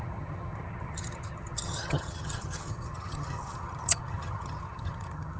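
Wind buffeting the microphone as a steady low rumble, with a few light clicks and rattles from handling a spinning rod and a rattling lure, one sharper click about four seconds in.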